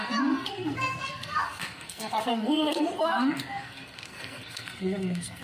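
A child's voice talking and calling out in short bursts, with a lull about two-thirds of the way through and a few faint clicks.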